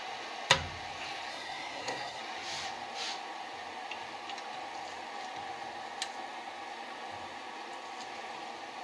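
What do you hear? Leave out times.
Pliers working safety wire on a carburetor.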